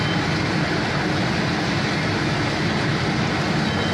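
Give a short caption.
Stainless-steel continuous onion frying machine running.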